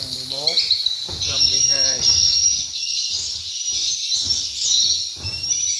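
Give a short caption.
Recorded swiftlet calls played through tweeter speakers in a swiftlet house: a dense, continuous high chirping twitter.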